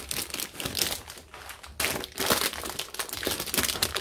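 Packaging crinkling and rustling as hands open a mailing bag and pull out a silicone mould in a clear plastic sleeve: a dense crackle of many small clicks that gets louder about two seconds in.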